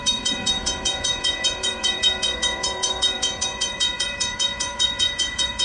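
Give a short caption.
Mechanical railroad crossing bell ringing with rapid, even strokes of its electromagnet-driven hammer on the gong.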